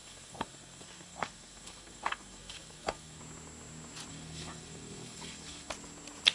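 Pages of a thick book being leafed through by hand. Each page gives a short papery flick or swish, about one a second, and the loudest comes about six and a half seconds in.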